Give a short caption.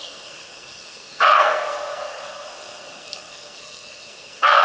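Roe deer buck barking.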